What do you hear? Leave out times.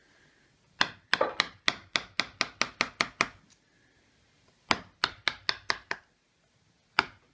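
Steel background punch struck with a small hammer, stippling the recessed ground of a wood carving.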